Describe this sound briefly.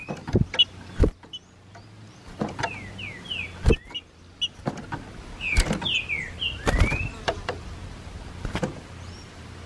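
Green-winged saltator (trinca-ferro) singing.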